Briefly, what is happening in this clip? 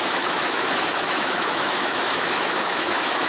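Shallow forest stream running, a steady, unbroken rush of water.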